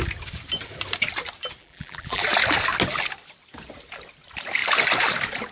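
Water splashing in two bursts, about one and a half and four and a half seconds in, as a hooked shark moves at the surface beside the boat.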